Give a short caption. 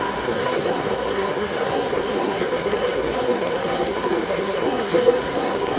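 Ankarsrum Assistent stand mixer running steadily at low speed, its motor humming as the stainless bowl turns and churns bread dough.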